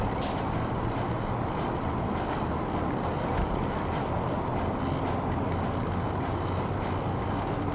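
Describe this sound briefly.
Steady low rumble of distant vehicle traffic, with a few faint clicks.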